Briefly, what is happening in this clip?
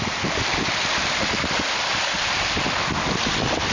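Steady wind buffeting the microphone, with small waves lapping on a lakeshore beneath it.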